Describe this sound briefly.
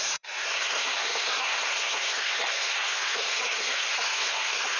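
Steady rush of running water in a tilapia hatchery's egg-hatching setup.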